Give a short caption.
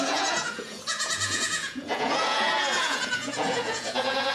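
Nigerian Dwarf goats bleating loudly: about seven long calls in quick succession, at different pitches, some overlapping.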